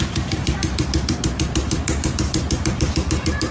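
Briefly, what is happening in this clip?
Round stencil brush dabbing white chalk paint through a plastic sunflower stencil onto a coaster.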